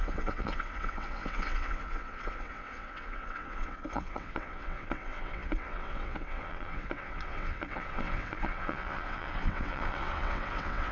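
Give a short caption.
Wind rushing over an action camera's microphone and wheels rolling fast on asphalt during an engineless downhill run on a drift trike, with frequent short knocks and rattles from the frame over bumps.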